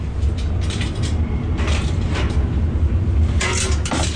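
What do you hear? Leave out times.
Repeated clattering, knocks and rattles of junked items being picked up and handled for loading, over a steady low rumble.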